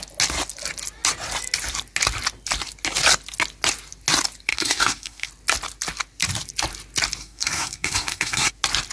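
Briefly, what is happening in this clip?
A flat utensil mashing and scraping roasted eggplant bhorta against a metal bowl, mixing in the mustard oil.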